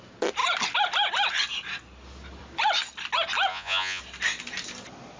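Small dog barking in high-pitched yaps, several quick yaps in a row, in two runs with a short pause between.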